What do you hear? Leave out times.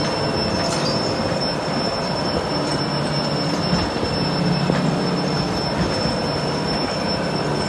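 Bucket wheel excavator running steadily as it digs: a constant low machine hum under a high, steady squeal of steel, with scattered clanks from the wheel and conveyors.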